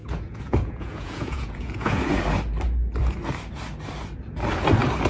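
Ring light stand being pulled out of its long cardboard box: cardboard scraping and rustling, with a few sharp clicks.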